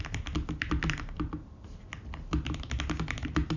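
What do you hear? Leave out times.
Fast typing on a Lofree Flow low-profile mechanical keyboard.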